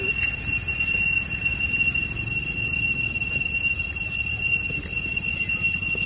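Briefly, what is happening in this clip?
Insects droning steadily at a high pitch, an unbroken, even tone.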